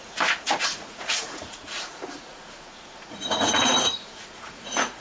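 Metal clinks and knocks of hand tools being handled on the ground, a few separate sharp strikes, and a scraping clatter with a metallic ring lasting under a second about three seconds in.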